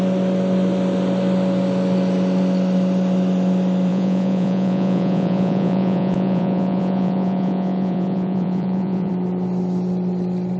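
Motorboat engine running at speed: a steady, even drone that eases off slightly near the end.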